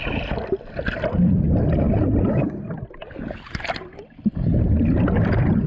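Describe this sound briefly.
Scuba diver breathing through a regulator underwater.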